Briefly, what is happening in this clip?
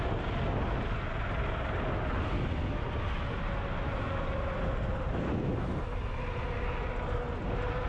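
Nami Burn-E electric scooter riding at speed: heavy wind noise over the microphone with a steady whine from its motors, the whine sinking slowly in pitch.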